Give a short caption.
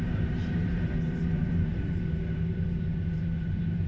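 Boeing 737-800's CFM56-7B jet engines idling, heard inside the cabin.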